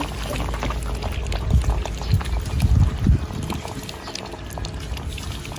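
Several Shih Tzu puppies lapping and licking at a metal tray, a busy run of small wet clicks and smacks, with a few dull low thumps near the middle.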